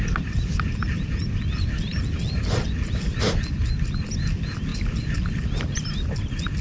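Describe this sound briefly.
Wind rumbling on the microphone.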